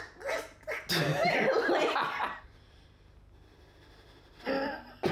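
Exaggerated mock sobbing: loud, gasping, choking vocal bursts for about two and a half seconds, a pause, then one more short burst near the end.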